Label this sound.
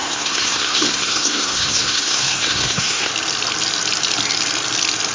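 water tap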